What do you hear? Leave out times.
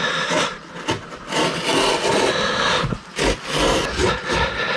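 Utility knife slicing through fiberglass cloth on a plywood board.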